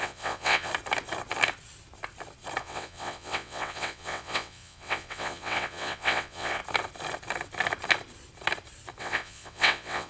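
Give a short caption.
Bow drill being worked: a hazel spindle rubbing in an ivy hearth board under a scallop-shell bearing block, driven back and forth by a wool cord.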